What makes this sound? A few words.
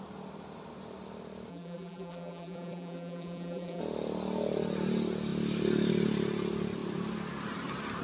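vehicle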